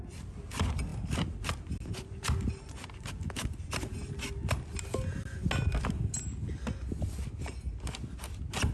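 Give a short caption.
Steel hoof shovel paring a donkey's hoof: irregular sharp cracks and clicks as the blade bites through the hard hoof horn, a handful of them much louder snaps.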